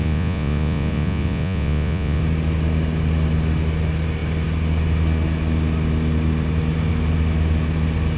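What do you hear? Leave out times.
1961 Piper PA-22-108 Colt's four-cylinder Lycoming O-235 engine and propeller running steadily in level flight, heard inside the cabin.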